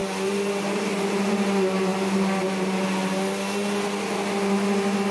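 2005 Bissell CleanView Revolution Deluxe upright vacuum cleaner running steadily while being pushed over a rug: a steady motor hum with an airy hiss on top.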